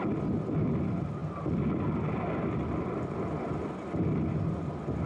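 Continuous loud rumbling noise, steady throughout, with no single sharp blast standing out.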